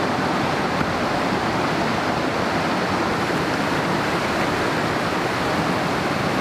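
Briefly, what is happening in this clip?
Steady rush of flowing water, like a stream or small waterfall.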